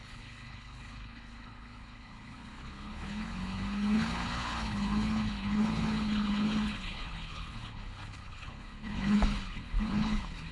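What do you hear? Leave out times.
CFMOTO ATV engine running under way.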